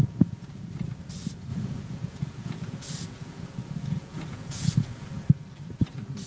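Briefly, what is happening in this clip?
GammTech VVF vertical form-fill-seal machine running, making powder-detergent PVA pouches.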